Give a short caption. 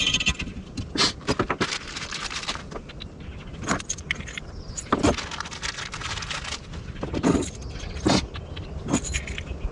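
Loose 3/8-inch bolts, washers and nuts clinking and rattling as they are handled and fitted through a plastic recovery board, with some scraping.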